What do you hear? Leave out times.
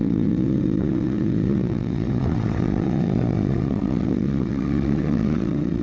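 Snowbike (a dirt bike fitted with a snow track kit) engine running under load as it climbs through snow, its pitch rising and falling as the throttle is worked.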